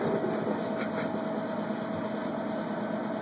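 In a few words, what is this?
cat toy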